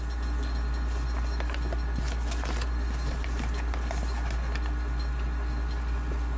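Crinkling of a folded paper leaflet being unfolded and handled: irregular small clicks and crackles over a steady low electrical hum.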